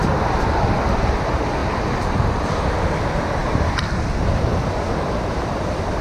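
Wind buffeting an action camera's microphone: a steady, loud rushing that rises and falls, with one sharp click about four seconds in.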